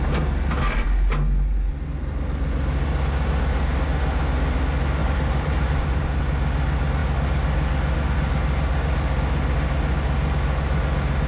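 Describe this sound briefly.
Bobcat 463 skid steer's diesel engine idling steadily, heard close from the cab.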